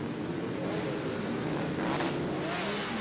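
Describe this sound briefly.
Engines of a group of sport motorcycles idling and revving, several at once, their pitch rising and falling as throttles are blipped.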